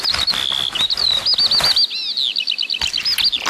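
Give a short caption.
Outdoor countryside ambience.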